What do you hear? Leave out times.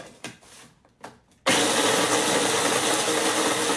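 Small electric food processor grinding dried eggshells into powder.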